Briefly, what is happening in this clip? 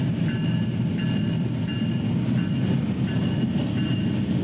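Freight train passing: the diesel locomotive's engine drone fades away as double-stack intermodal container cars roll by with a steady rumble and wheel clatter.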